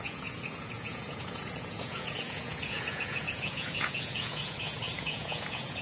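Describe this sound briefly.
Outdoor animal ambience: a steady high insect buzz, with many short chirps scattered through it.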